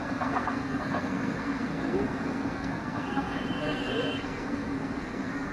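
Steady low hum and busy street noise with traffic, and a brief high tone from about two and a half seconds in that lasts a little over a second.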